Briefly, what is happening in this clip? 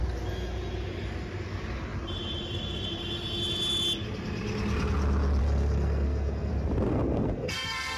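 Road traffic with engines rumbling and vehicle horns honking again and again, several horns overlapping in short blasts.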